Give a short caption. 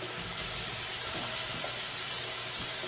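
Hamburger patties sizzling steadily as they fry in a large pot, with a few short scrapes and knocks from the patties being flipped.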